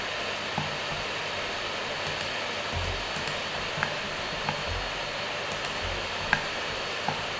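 Computer mouse and keyboard clicks, about a dozen short, sharp clicks at irregular intervals, over a steady background hiss.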